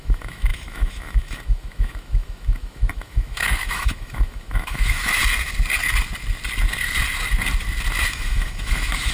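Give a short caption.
Telemark skis scraping over firm, crusty snow on a steep descent, with wind rumbling on a chest-mounted action camera.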